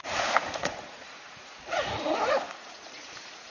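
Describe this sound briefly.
Wood campfire crackling and popping, with sausages sizzling on the grill over the coals. Indistinct voices come and go several times.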